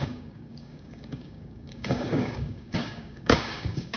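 Cardboard shipping box being opened by hand: the flaps rustle and scrape, with several sharp knocks against the box, the loudest about three and a half seconds in.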